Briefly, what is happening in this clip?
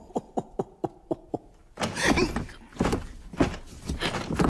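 A man's wordless vocalizing: a short wavering cry.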